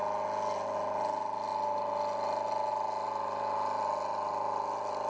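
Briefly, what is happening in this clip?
Gouge cutting a spinning wood blank on a lathe running at about 1500 RPM: a steady, even cutting sound over the lathe's motor hum, a pretty smooth cut.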